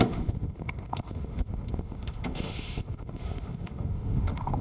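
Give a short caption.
Wind buffeting the microphone in a steady, uneven rumble.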